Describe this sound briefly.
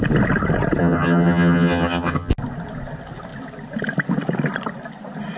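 Scuba diver breathing through a regulator underwater.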